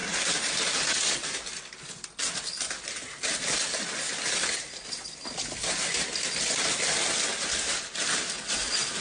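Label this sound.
paper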